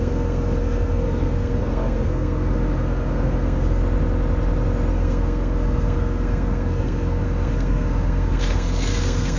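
Engine running steadily aboard a fishing boat: a constant low drone with a steady hum. A brief rushing noise about nine seconds in.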